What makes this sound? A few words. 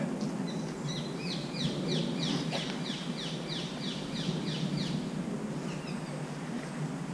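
bird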